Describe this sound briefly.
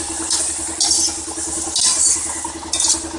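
Kachoris deep-frying in hot oil in a kadhai: a steady sizzle with frequent sharp pops and crackles, a few of them loud.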